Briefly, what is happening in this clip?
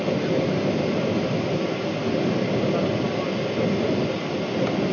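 Steady cabin noise of a jet airliner in flight, heard from inside the cabin: an even rush of engines and airflow with a faint steady whine running through it.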